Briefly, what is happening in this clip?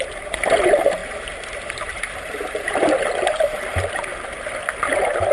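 Muffled water noise heard underwater.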